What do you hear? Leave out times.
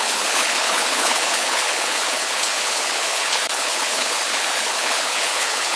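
Steady rain falling: an even hiss, with faint ticks of individual drops.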